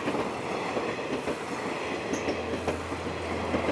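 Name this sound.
train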